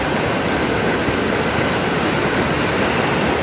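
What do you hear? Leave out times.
Whitewater rapids of an artificial slalom canoe course rushing over stone and concrete blocks: a steady, unbroken noise of churning water.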